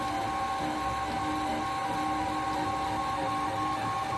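FDM 3D printer running a print: the stepper motors whine as the head moves, one steady tone with a second one chopping on and off several times a second, over a faint fan hum.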